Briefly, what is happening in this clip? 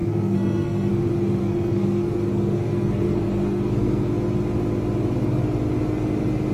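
Rear-mounted Cummins ISBe 185 inline-six turbo-diesel of a Materfer BU1115LE city bus, heard from inside the passenger cabin while the bus is under way. The engine runs steadily with its pitch slowly rising.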